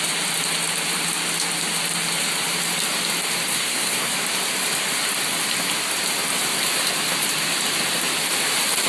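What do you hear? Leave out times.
Steady rain falling on a wooden deck and the trees beyond, with scattered sharper drop clicks.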